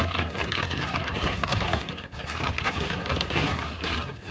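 Tap water running and splashing onto blood cockles and cut banana-stem pieces in a plastic colander, rinsing the mud off the shells. The splashing stops abruptly about four seconds in.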